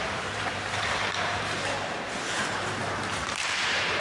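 Ice hockey game sounds in a rink: a steady background hiss with a light click about a second in, then a sudden loud scraping hiss about three and a half seconds in that fades over about a second.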